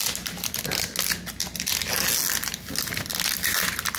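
Foil wrapper of a Pokémon Fusion Strike booster pack crinkling and tearing as it is opened and the cards are slid out: a run of irregular crackles.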